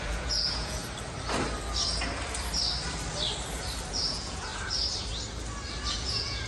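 Small birds chirping over and over, short high notes falling in pitch, several each second, over a low steady hum of street background noise, with a single click about one and a half seconds in.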